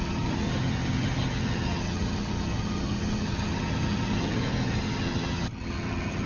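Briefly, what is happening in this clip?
Kawasaki Brute Force ATV's V-twin engine running under load as it drives through deep snow, the tyres churning snow.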